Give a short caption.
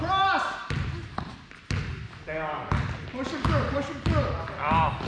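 A basketball is dribbled on a hardwood gym floor, with repeated short bounces among shouting voices in a large hall.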